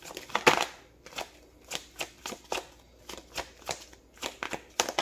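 A tarot deck being shuffled overhand by hand: a quick, irregular run of soft card slaps and flicks, several a second, the sharpest one near the start.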